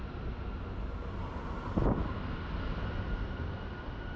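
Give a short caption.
Steady low rumble of a passing vehicle.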